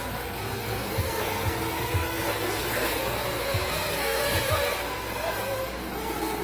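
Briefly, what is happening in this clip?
Small nitro glow engines of 1/8-scale RC buggies buzzing at a high pitch, several at once, the pitch rising and falling as the throttles open and close.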